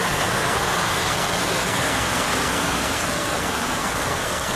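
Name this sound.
rain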